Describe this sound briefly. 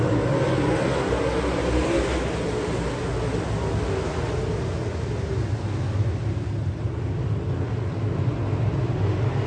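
A pack of dirt-track modified race cars running around the oval, a loud mix of many V8 engines at racing speed.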